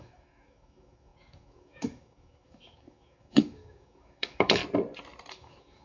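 Hands working a large mound of slime on a table, with a few sharp clicks and taps: one about two seconds in, the loudest about three and a half seconds in, and a quick cluster near five seconds.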